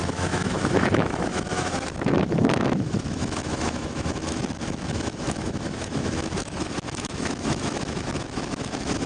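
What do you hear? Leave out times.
Piaggio Hexagon scooter engine running on the move, its pitch falling as it slows and climbing again as it speeds up, over a steady rush of wind and road noise.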